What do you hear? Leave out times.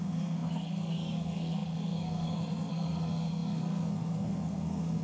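Steady low mechanical drone, unchanging in pitch and level.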